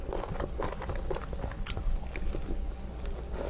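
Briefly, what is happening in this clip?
Close-up mouth sounds of sauce-coated fried chicken being bitten and chewed: scattered crisp crunches and wet chewing.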